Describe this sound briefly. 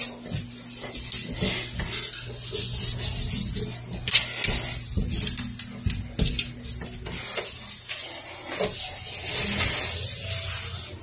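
Microfiber cloth rubbing and wiping across a stainless steel sink: a soft swishing hiss that rises and falls with each stroke.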